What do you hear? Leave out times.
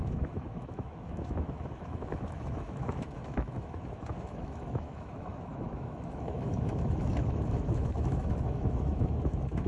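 Steady roar of wind and road noise in a moving car, with a heavy low rumble and many small sharp taps throughout.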